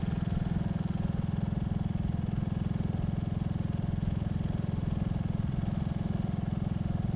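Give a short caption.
Steady, unchanging low drone of an engine running at idle.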